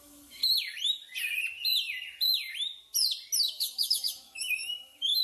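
Oriental magpie-robin (kacer) singing a fast, continuous run of loud whistled phrases: sweeping, falling whistles, then a quick trilled series in the middle, breaking off shortly before the end.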